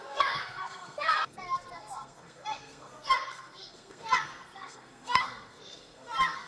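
Children's voices shouting together in time with karate techniques, short sharp calls of the kind used for counting and kiai: several close together at first, then about one a second.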